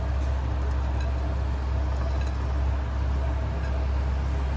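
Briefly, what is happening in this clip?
A steady low mechanical hum with a hiss over it, unchanging throughout.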